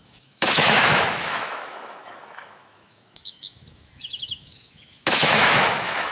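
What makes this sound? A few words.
rifle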